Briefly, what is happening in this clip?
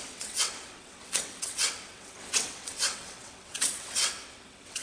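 Band-resisted kettlebell swings.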